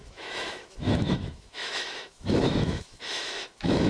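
A man panting hard right at the microphone: loud exhales alternating with quieter inhales, a full breath about every second and a half.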